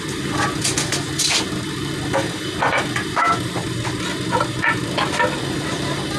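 Wooden planks knocking against each other and the ground as they are moved and laid out by hand: a series of light knocks and clacks, the sharpest about two and a half seconds in, over a steady low background hum.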